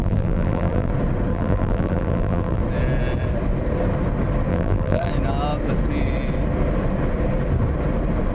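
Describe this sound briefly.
Steady low road and engine rumble inside a moving car's cabin, heard over intermittent voices.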